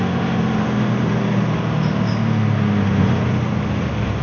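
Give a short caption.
Road traffic on a concrete toll road.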